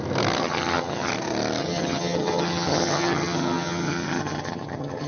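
Motorcycle engine revving: its pitch climbs to a peak about three seconds in and then falls away.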